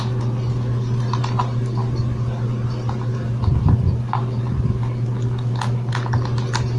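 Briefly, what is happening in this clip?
Light, irregular clicks and taps of a small precision screwdriver and its bits against the plastic shell of an A4Tech N-400 computer mouse as the screws on its underside are backed out, over a steady low hum.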